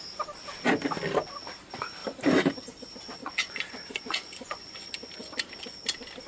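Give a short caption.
Short pieces of steel tubing and hand tools being handled on a workbench: scattered clinks and knocks with a few louder thumps, no power tool running. A steady high insect trill runs underneath.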